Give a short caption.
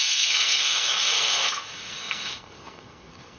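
Cooking sounds at a small butane camping stove: plastic bags rustling.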